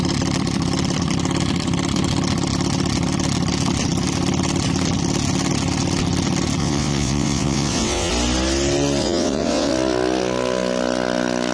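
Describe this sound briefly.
Junior dragster's single-cylinder engine running loud and steady at the starting line.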